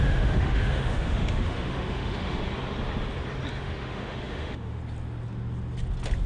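Low rumble of wind buffeting the microphone on the move, over street traffic, with a car passing close by. The higher hiss drops away abruptly about four and a half seconds in.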